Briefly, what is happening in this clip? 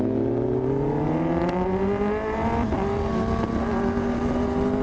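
Kawasaki Ninja ZX-10R inline-four engine heard from the bike itself. It drops in pitch as it slows for a U-turn.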